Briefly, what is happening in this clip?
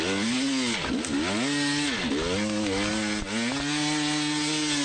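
250cc enduro dirt bike engine running hard on the trail, its note rising and falling with the throttle.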